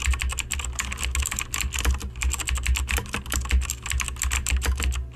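Computer keyboard typing: a quick, uneven run of key clicks, several a second, over a faint low hum.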